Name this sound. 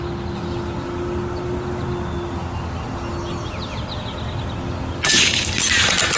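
rifle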